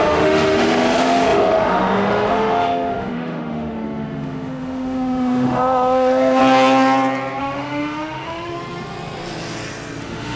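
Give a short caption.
Sport motorcycles passing one after another through a corner, engines dropping in pitch as they brake in and climbing again as they accelerate out.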